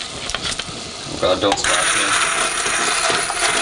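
Immersion blender switched on about two seconds in, after a few light knocks. Its motor then runs steadily with a high whine as the blade churns and froths the hot corn chowder in the pot.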